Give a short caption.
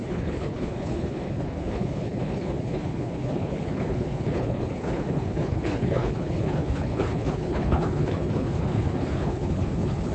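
Metro escalator running: a steady low mechanical rumble with a few faint clicks over it, mixed with the hubbub of a crowd riding down.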